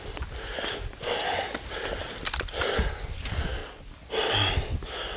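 A person panting hard and fast, a loud breath about once a second, out of breath from the exertion of climbing uphill on foot.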